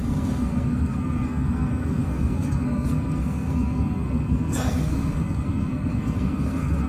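Chinese diesel heater's exhaust running through a silencer and a long flexible stainless extension pipe: a steady low rumble. A brief rustle comes about four and a half seconds in.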